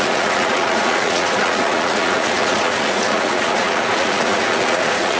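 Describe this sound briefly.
Steady din of a lollipop cooling conveyor and its electric fans running, with a fine rattle of lollipops sliding down the chute into a plastic crate.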